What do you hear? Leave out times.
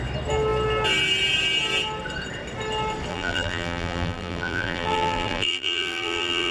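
Busy street traffic with vehicle horns honking several times.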